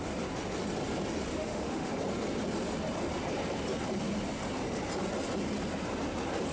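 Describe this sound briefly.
A long string of empty open-top coal wagons rolling past: steel wheels on the rails make a loud, steady, unbroken running noise.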